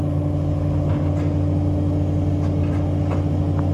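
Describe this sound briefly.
A Takeuchi TL8 compact track loader's diesel engine running at a steady speed.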